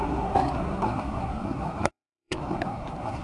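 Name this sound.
diesel locomotive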